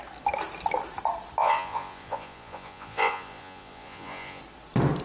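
Tripel poured fairly aggressively from a bottle into a tulip glass: irregular glugs, splashes and foam crackle for about three and a half seconds. Then a single knock about four and a half seconds in, likely the bottle being set down.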